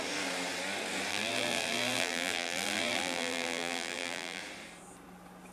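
A motor vehicle's engine running with a wavering pitch over a steady hiss, fading out about four and a half seconds in.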